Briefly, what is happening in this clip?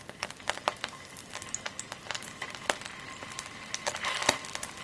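Block of beef round searing in hot lard in a frying pan: steady sizzling with constant small pops and spits.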